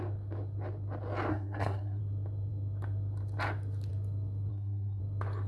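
Handling noise close to a phone microphone: scraping and rustling with a few sharp clicks as a beaded hematite bracelet is handled, over a steady low hum.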